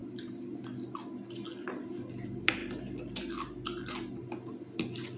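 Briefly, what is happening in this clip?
Eating rice and thin chicken curry by hand from a steel plate: fingers squishing and mixing the wet rice, and chewing with wet mouth clicks at irregular moments.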